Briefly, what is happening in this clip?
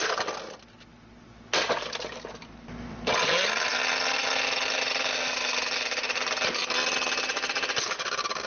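Hamilton Beach blender motor running flat out with a steady whine.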